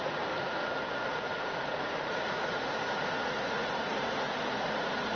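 Jet airliner engines running: a loud, steady rush of noise with a thin high whine over it.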